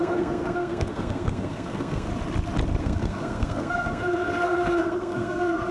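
Mountain bike being ridden, with wind rumbling over the action camera's microphone and a steady humming whine from the bike. The whine drops out about a second in and comes back after a couple of seconds.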